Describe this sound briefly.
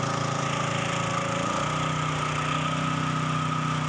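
Robin EY20 5 hp single-cylinder four-stroke petrol engine running steadily under load, driving a belt-driven power sprayer pump, with the hiss of water jetting from the spray gun.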